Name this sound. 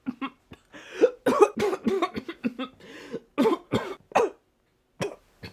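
cough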